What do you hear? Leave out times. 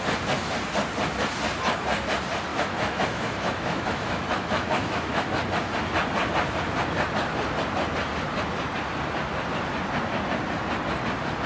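Steam locomotive venting a loud hiss of steam.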